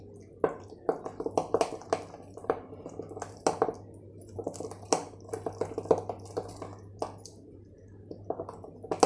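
A metal spoon stirs a thick yogurt and spice marinade in a ceramic bowl. The spoon scrapes and clicks against the bowl in a quick, irregular series, with wet squishing from the paste, and one louder knock comes near the end.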